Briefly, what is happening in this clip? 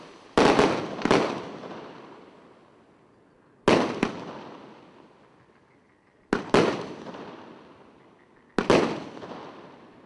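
A 114-shot category 3 fireworks cake with 25 and 30 mm tubes firing shot after shot.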